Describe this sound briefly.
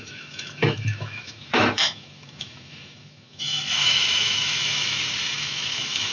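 Sharp knocks and clinks of a steel ladle and bowl against a non-stick frying pan.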